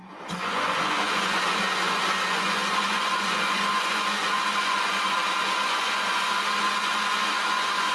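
Countertop blender switching on and running steadily at high speed, puréeing green plantains with a little added water into a smooth batter.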